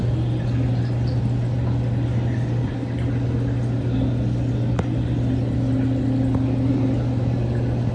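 Aquarium filter running: a steady low hum with water trickling and bubbling. There is a single light click a little past halfway, and the hum drops away near the end.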